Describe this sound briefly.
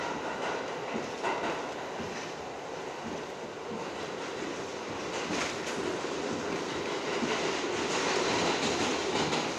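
R62 New York City subway car running at speed through a tunnel, heard from inside the car: a steady rumble of wheels and motors with scattered clicks from the wheels on the track.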